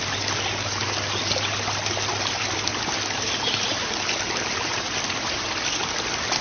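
Small shallow creek flowing steadily over rocks and leaf litter, a continuous trickling rush of water.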